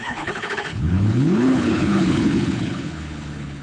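Car engine being started: the starter cranks rapidly for about a second, the engine catches, revs up once and drops back, then settles to a steady idle.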